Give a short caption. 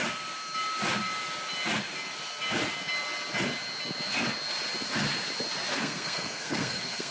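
Union Pacific 844, a 4-8-4 steam locomotive, sounding its chime whistle in two long blasts.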